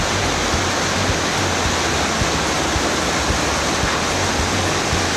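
Loud, steady rush of a waterfall, heard close to the falling water.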